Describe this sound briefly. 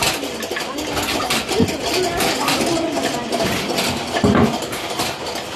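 Wooden clacking and knocking of narrow-strip kente handlooms being worked: irregular sharp clicks.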